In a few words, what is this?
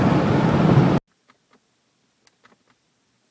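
car interior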